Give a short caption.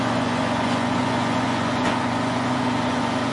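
Detroit Diesel engine running steadily as the power unit of a Frick circular sawmill, an even low drone.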